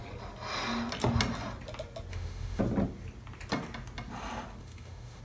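Hands handling buns and plates on a table: soft rustling and a few light knocks, about three of them, over a low steady hum.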